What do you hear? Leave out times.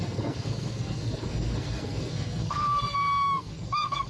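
Metre-gauge Haine-Saint-Pierre steam locomotive running along the line, heard from its cab: a steady running rumble with steam hiss and wheels on the rails.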